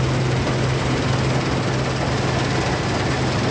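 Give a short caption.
New Holland CX820 combine harvester running as it cuts wheat: a loud, steady machine noise.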